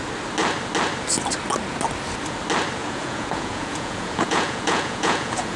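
Scattered short bursts of voices, with no clear words, over a steady hiss.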